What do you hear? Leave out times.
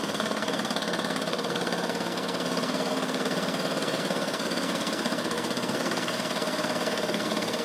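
A steady engine running, loud and even, with a few held tones over a wide hiss.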